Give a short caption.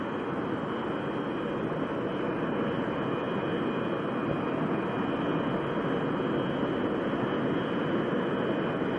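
Jet airliner engine noise.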